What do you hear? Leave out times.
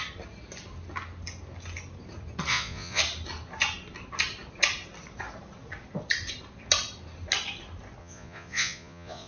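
Wet chewing and lip-smacking of a person eating rice by hand.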